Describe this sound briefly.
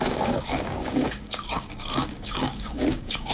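Close-up crunching of matcha-powdered ice chewed between the teeth: a dense run of crisp cracks and crunches.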